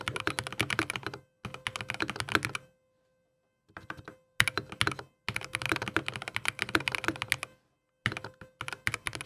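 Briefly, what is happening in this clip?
Typing on a Mountain Everest 60 mechanical keyboard fitted with Linear 45 switches, its key presses dampened by a silicone base layer and two layers of foam.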